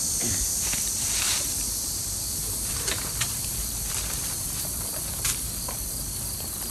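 Steady high insect drone of summer woodland, with scattered crunches and snaps of footsteps on dry leaves and twigs, and a child's brief call near the end.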